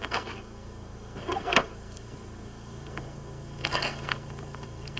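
A plastic package of breakfast sausages crinkling and rustling in the hands in a few short bursts, over the steady hum of the boat's generator.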